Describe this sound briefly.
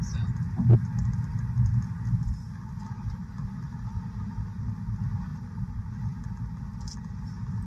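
Steady low road rumble of a car driving at road speed, heard from inside the cabin.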